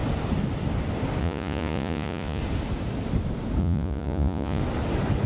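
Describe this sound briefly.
Sea surf washing in, with wind buffeting the microphone.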